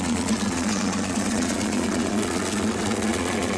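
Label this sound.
car engine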